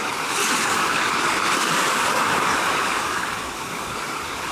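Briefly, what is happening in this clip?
Small sea waves washing and breaking in the shallows at the shoreline, swelling and ebbing several times.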